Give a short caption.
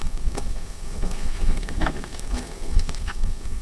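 Wind buffeting the microphone, a heavy gusting rumble, with scattered knocks and clicks from handling at irregular moments.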